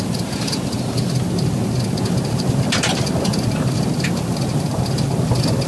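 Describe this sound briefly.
Car driving, heard from inside the cabin: a steady low rumble of engine and tyres on the road.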